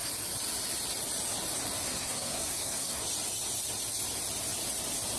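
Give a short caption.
Garden hose spray nozzle spraying water onto soapy plastic trim pieces on concrete, rinsing them.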